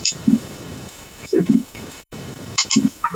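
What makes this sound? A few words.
clicks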